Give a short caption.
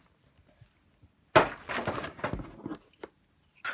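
Cardboard doll box and its plastic packaging being handled and pulled apart, in intermittent rustles and scrapes with short pauses between.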